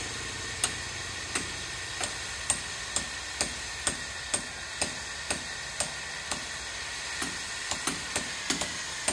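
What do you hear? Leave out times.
Construction hammering.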